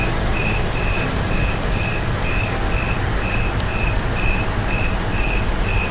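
Cricket chirping in an even rhythm, about two short chirps a second at one steady pitch, over a low steady rumble of outdoor ambience.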